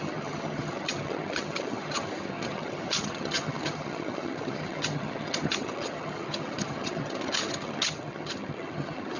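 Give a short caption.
Plastic 3x3 speed cube clicking and clacking as its layers are turned fast during a timed solve.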